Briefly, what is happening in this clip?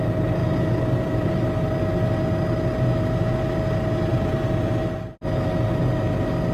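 Steady, loud drone of the aircraft's engine heard from the aircraft itself, with a constant whining tone over a low rumble.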